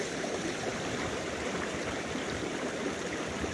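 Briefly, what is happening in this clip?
Rocky river rushing over small cascades and rapids, a steady rush of water.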